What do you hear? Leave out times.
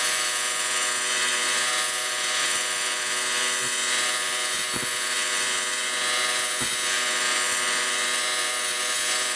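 AC TIG welding arc on thick aluminum, a steady, continuous buzz with a hiss over it. A few faint ticks are heard now and then.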